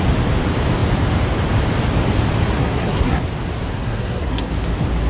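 Steady rushing noise of water pouring through a river dam's gates, with wind buffeting the microphone.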